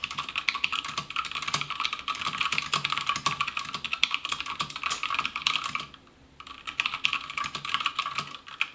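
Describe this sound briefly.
Fast, continuous typing on a WhiteFox mechanical keyboard fitted with Zealios tactile switches and HyperFuse keycaps.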